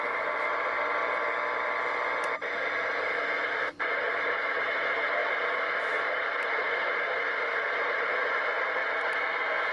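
Stryker SR-955HPC transceiver's speaker giving a loud, steady hiss of receiver static, with two brief dropouts about two and a half and four seconds in.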